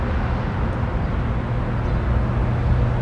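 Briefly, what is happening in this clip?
Outdoor ambience: a steady low rumble with a faint hum.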